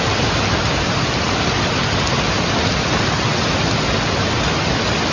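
Steady rain falling on garden foliage and wet paving, an even hiss with no let-up.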